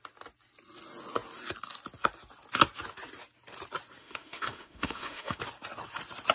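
Razor blade cutting through clear packing tape on a cardboard box, then the cardboard flaps being pulled open: an irregular run of scrapes, tape crackles and small clicks, with a sharper click a little before the middle.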